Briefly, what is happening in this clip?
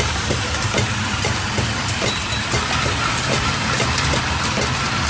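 Battery-powered Plarail toy Shinkansen (E2 and E3 sets coupled) running on plastic track.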